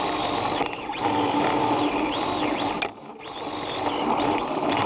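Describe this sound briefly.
Electric radio-controlled car running hard, its motor whining and gliding up and down in pitch with the throttle over a steady gear and drivetrain whir.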